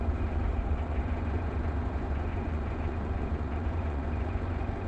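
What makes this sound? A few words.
vehicle engine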